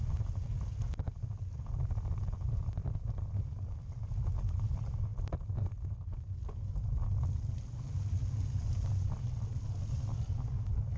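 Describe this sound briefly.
Bicycle rolling along a canal-tunnel towpath: a steady low rumble from the tyres on the path, with scattered small knocks and rattles as it goes over bumps.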